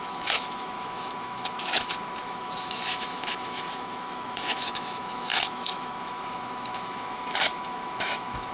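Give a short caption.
Yarn strands being pulled and slipped into the notches of a cardboard weaving loom.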